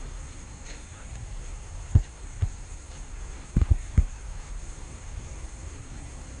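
A handful of short, dull thumps about two to four seconds in, the first the loudest, as the camera mounted in an aluminum jon boat is bumped and knocked askew. Low wind rumble on the microphone underneath.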